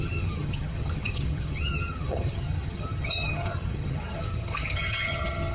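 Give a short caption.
Newborn sphynx kitten mewing again and again.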